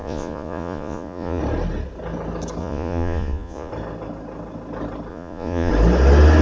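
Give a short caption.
Van engine idling with a low steady hum.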